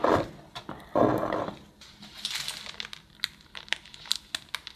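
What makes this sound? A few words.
cake scraper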